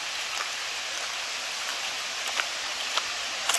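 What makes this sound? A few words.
river water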